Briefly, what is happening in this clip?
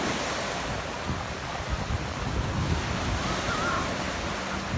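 Small waves breaking and washing up a sandy beach.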